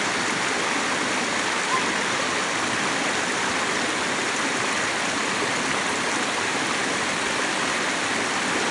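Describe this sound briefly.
Rushing river water running over rocks and small rapids, a steady, even rush.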